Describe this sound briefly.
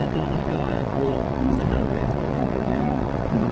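Steady road and engine noise inside a moving car, with voices talking over it.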